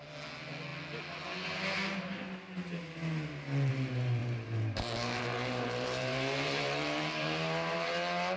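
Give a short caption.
Rally car engine running hard and loud up a hillclimb course, its pitch falling and rising in long sweeps as the car slows and accelerates.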